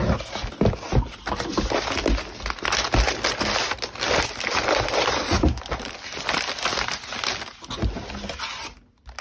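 Cardboard kit box being opened by hand, its lid lifted off and paper sheets inside rustling and crinkling as they are handled, with irregular light taps and scrapes.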